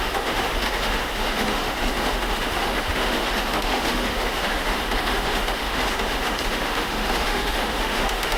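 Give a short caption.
Steady rain pattering on a window pane, a dense even patter of drops with a constant low rumble underneath.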